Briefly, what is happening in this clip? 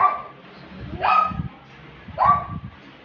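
A dog barking repeatedly.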